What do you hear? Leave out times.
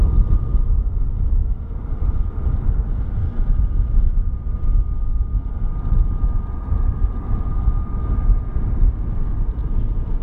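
Twin-engine jet airliner's engines running as it rolls along the runway: a deep, steady rumble with a thin, steady whine over it.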